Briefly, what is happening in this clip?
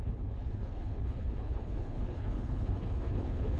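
Kenyan SGR diesel-hauled passenger train pulling into the station alongside the platform.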